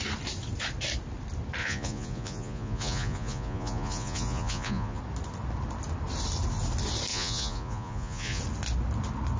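Open fire of burning sticks crackling faintly with scattered irregular pops, and a brief hiss about six seconds in that ends in the loudest sharp pop.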